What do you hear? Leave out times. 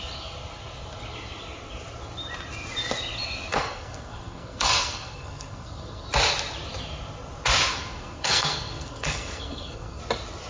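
Sharp hatchet blows on wood.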